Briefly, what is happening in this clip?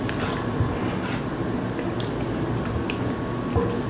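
Hands working olive oil into the skin of a raw whole chicken: irregular short wet rubbing and smacking sounds.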